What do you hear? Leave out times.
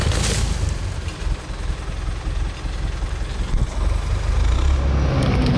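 LKT 81 Turbo forestry skidder's turbo diesel engine running, with its winch cable out to a felled fir log.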